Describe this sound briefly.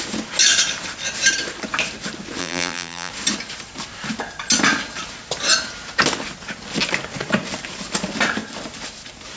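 A powder-dusted double inner tube being worked by hand into a dirt bike trials tire on its wheel: rubber rubbing and scraping against rubber, with scattered knocks and clinks from the wheel and rim as it is handled.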